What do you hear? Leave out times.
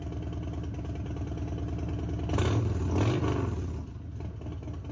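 Harley-Davidson Milwaukee-Eight 107 V-twin on a cold start, running through a Bassani Road Rage 2-into-1 short megaphone whose baffle has had its fibreglass wrap removed.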